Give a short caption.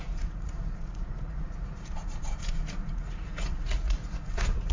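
Chef's knife scraping the scales off a mutton snapper on a wooden cutting board.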